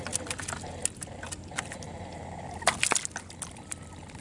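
Hands groping in shallow muddy water and wet mud, splashing and squelching, with many short, sharp wet clicks and slaps. A louder cluster comes about three seconds in.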